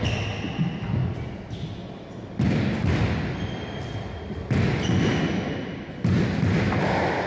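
A squash ball being struck by a racket and rebounding off the court walls: sharp, echoing smacks in pairs, about one pair every one and a half to two seconds.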